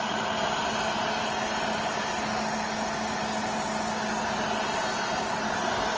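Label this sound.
heat gun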